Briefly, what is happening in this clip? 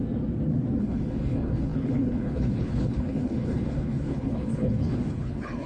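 Tram running along its rails, a steady low rumble with a faint steady whine.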